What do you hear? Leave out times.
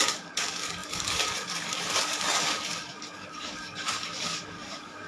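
Clear plastic garment bag crinkling and cloth rustling as a folded cotton suit is pulled out of its packaging and shaken open.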